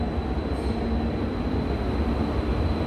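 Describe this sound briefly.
11th-generation Athens Metro Line 1 electric train pulling out and accelerating: a steady rumble of wheels on the rails with a whine that rises in pitch.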